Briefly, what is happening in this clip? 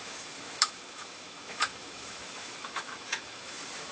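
Metallic clicks and clacks of a Ponsness/Warren Model 375 single-stage shotshell press being worked, with 12-gauge hulls and loading components handled at it. They come in irregular bursts with short pauses between.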